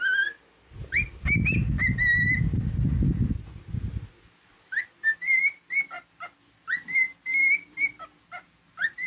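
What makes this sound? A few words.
cockatiel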